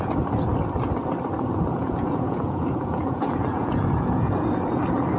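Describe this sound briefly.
Steady road and wind noise from a bicycle ride: tyre rumble and wind on the microphone, with a few faint ticks.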